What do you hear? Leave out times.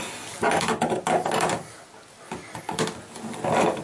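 Metal tool clicking and clinking in quick, irregular clusters against a bathtub faucet's valve stem as a socket wrench turns the stem back in.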